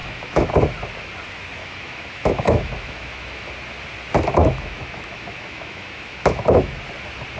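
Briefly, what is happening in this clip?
Gloved punches landing on an Everlast Powercore free-standing punching bag.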